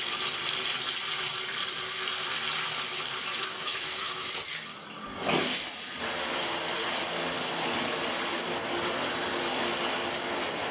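Bathtub faucet running, water pouring steadily over a hand into the tub. About halfway through it dips briefly and gives way to a shower head spraying steadily against a tiled wall. The water sound cuts off suddenly just before the end.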